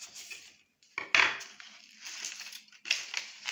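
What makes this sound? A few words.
knife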